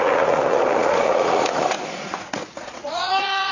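Skateboard wheels rolling on concrete, then sharp clacks of the board. Near the end a person shouts one long, held yell as the skater bails on the stairs.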